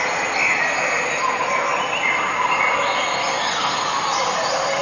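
Steady outdoor ambience: an even hiss with faint chirps over it.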